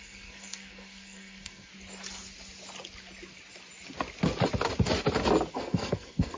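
A low steady hum with a few faint high chirps, then, from about four seconds in, a quick run of loud irregular clicks and knocks that cuts off suddenly near the end.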